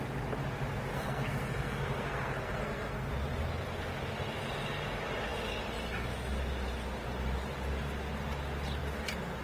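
Steady low vehicle engine hum inside a car cabin, with a deeper rumble that swells from about three and a half seconds in.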